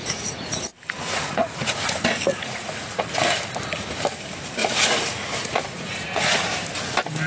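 Hands mixing and kneading flour dough in a metal plate, with scattered scrapes and light knocks against the metal.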